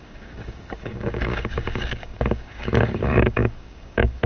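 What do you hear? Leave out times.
Muffled underwater sound picked up through a GoPro's waterproof housing.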